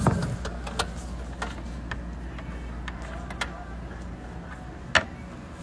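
Handling noise of a phone held in the hand: scattered clicks and knocks, one sharper near the end, over a steady low hum.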